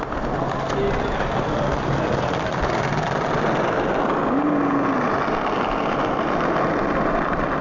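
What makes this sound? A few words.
skateboard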